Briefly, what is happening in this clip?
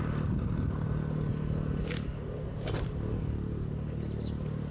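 Small Honda single-cylinder four-stroke motorbike.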